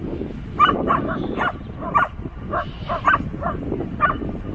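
A dog barking in a quick, irregular run of about a dozen short, sharp yaps, over a steady low background rush.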